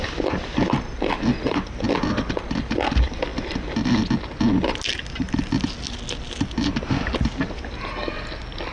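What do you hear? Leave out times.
A person chewing and biting food eaten by hand, close to the microphone.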